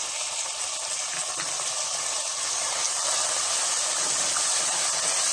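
Chopped tomatoes sizzling in hot mustard oil in a pressure cooker pan, stirred through with a spatula; a steady sizzle that grows a little louder about two and a half seconds in.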